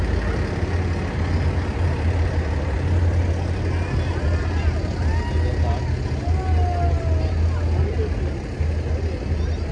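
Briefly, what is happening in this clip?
Diesel engine of a heavy service truck running as it rolls slowly past, a steady low rumble, with crowd voices and occasional shouts mixed in.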